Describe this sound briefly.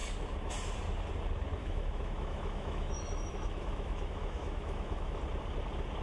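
Steady rumble of road traffic, cars and trucks passing.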